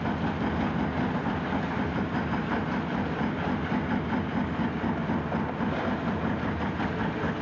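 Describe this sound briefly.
A high-reach demolition excavator (Etec 888) working under load, its diesel engine and hydraulics running steadily.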